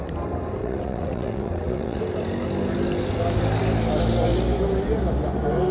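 Busy city street: a motor vehicle's engine running and passing by, growing louder in the middle and easing off near the end, over the chatter of passers-by.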